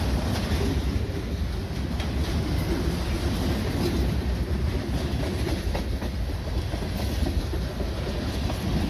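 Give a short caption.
Freight train cars (covered hoppers and tank cars) rolling past close by: a steady loud rumble with the clickety-clack of steel wheels over the rail joints.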